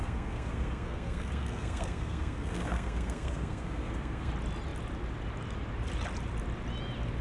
Slubice, Odra
city hum near river odra, slubice, poland.